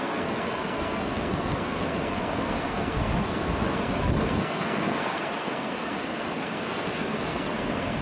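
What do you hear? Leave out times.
Wind buffeting the microphone in irregular low rumbling gusts, over a steady rushing noise.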